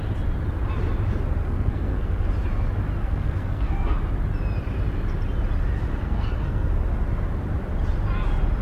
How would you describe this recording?
Seagulls, fishing trawlers, cooling units - the typical sounds of a fishing port. Zoom H2.